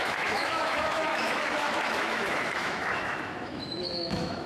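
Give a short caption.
Youth basketball game in a gym hall.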